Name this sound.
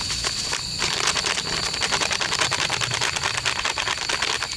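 seasoning sachet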